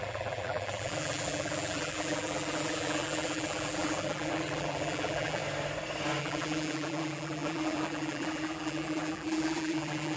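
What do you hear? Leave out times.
Wood lathe running with a steady motor hum while a hand-held turning chisel scrapes and cuts the spinning wood, throwing off shavings.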